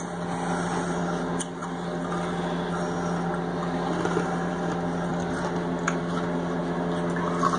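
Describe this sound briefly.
A baby mouthing and gumming a teething chew stick: a few soft, wet clicks and squishes over a steady background hum.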